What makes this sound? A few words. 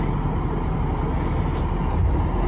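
garbage truck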